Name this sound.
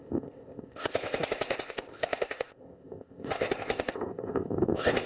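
airsoft gun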